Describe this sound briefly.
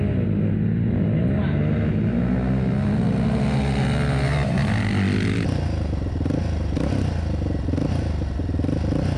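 Yamaha Raptor 700 ATV's single-cylinder engine under hard acceleration on a dirt drag strip. Its pitch climbs and drops several times as it revs and shifts, over steady wind rush on the microphone.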